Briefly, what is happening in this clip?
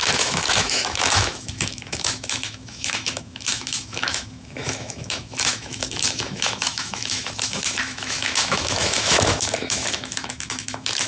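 Crinkling and rustling of paper and pages, with scattered clicks, as a puffy handmade card is worked into a pocket of a keepsake book.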